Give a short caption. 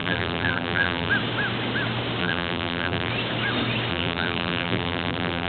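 A bird calling.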